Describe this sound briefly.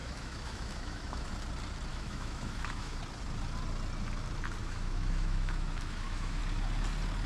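Street traffic: a motor vehicle's engine running close by.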